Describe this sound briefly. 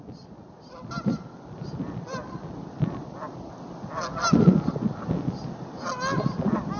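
Waterfowl calling repeatedly: short calls at irregular intervals.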